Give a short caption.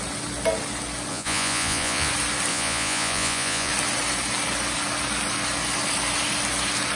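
Chicken thighs, olives and onions simmering in wine and stock in a cast iron skillet.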